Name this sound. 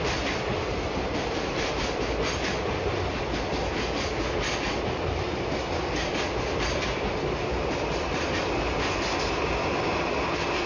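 freight train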